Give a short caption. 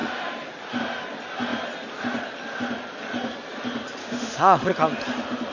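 Baseball stadium crowd noise with a steady rhythmic beat.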